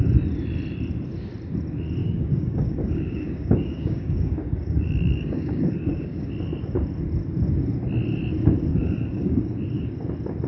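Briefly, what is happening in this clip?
Crickets chirping in a steady, fast high pulse.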